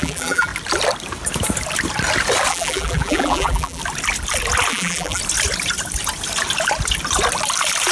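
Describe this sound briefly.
Lake water sloshing and trickling in a small metal cooking pot as it is dipped into the shallows, filled and rinsed out, scrubbed with a handful of willow tips. Several louder pours and splashes stand out.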